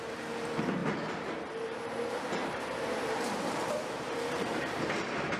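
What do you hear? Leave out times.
Cat 336F long-front demolition excavator working, its Cat C9.3 diesel and hydraulics running steadily with a constant whine, while its demolition jaw crunches reinforced concrete.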